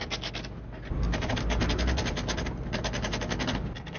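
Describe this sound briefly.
Ratcheting screwdriver with a 5 mm hex bit clicking rapidly as it turns the windshield's bolts into stainless well nuts.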